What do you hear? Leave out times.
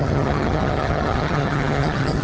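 Hyundai Terracan 4x4 driving on a rough track: a steady, loud rumble of engine and tyres.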